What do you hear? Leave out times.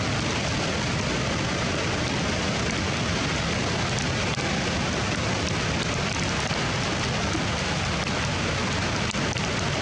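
Steady rushing of a river in flood, water released from the dam gates churning through whitewater rapids at a low bridge.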